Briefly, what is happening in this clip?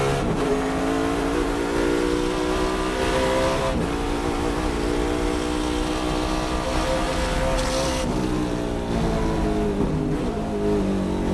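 Ford Mustang race car's V8 engine at racing revs, heard from inside the cockpit, its pitch climbing under acceleration and dropping back again and again through gear changes and corners.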